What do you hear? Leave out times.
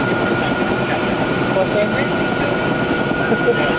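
Helicopter cabin noise: the turbine engine and rotor running steadily, with a high steady whine over the rumble.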